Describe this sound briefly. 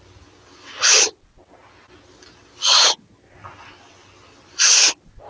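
Sanchin kata breathing by a karate practitioner.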